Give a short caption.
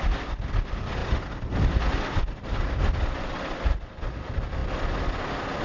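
Wind buffeting the microphone: an uneven, gusty rumble with brief lulls.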